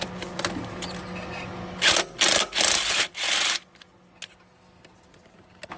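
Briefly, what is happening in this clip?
Ratchet wrench clicking in short runs as the throttle body bolts are backed out, with a few louder bursts of metallic clatter and rattling.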